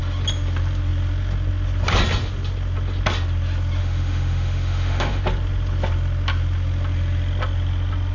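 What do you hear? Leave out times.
Compact excavator's diesel engine running steadily while it digs, with scattered metallic clanks and knocks from the bucket and boom as it scoops and dumps dirt.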